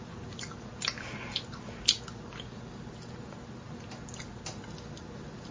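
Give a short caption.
A person eating braised chicken.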